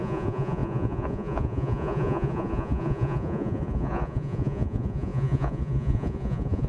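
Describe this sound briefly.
Multirotor drone's motors and propellers humming steadily at a near-constant pitch, with a little wind rush.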